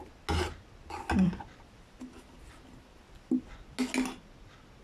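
A spoon knocking and scraping against a ceramic bowl of creamy dressing as it is stirred and the bowl is picked up: a handful of short, scattered clinks and knocks.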